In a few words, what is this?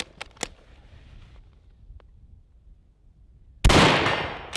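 rifle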